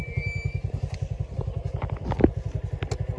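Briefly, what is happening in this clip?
Suzuki Access 125 scooter's single-cylinder four-stroke engine idling with a fast, even putter, with a few sharp knocks and clicks.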